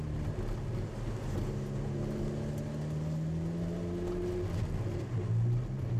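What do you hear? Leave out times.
Opel Speedster's engine heard from inside the cabin while driving, its pitch rising and falling again and again as the car accelerates and eases off.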